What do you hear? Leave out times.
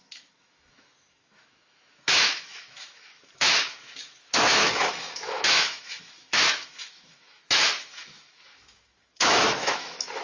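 Glock 17 Gen 4 9mm pistol firing eight single shots, each trailing off in a short echo.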